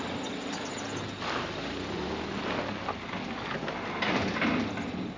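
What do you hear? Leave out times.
Sheet-metal gate clanking a few times and giving a short squeal as it is swung open.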